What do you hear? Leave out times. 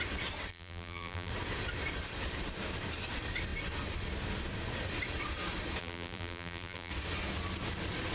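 Ethanol tank cars of a freight train rolling steadily past at close range: a continuous rumble and clatter of steel wheels on the rails.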